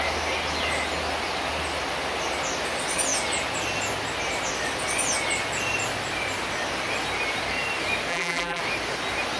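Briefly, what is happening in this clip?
Wild birds chirping and calling over a steady rushing background.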